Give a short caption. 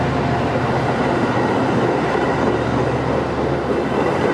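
Metra commuter train rolling over a microphone set on the ballast between the rails: a loud, steady rumble of steel wheels on rail with clickety-clack as the cars pass directly overhead.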